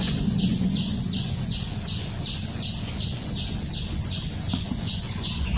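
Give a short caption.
Forest insects calling: a steady high-pitched drone with a fast, regular pulsing chirp under it, over a low rumble of wind or handling noise.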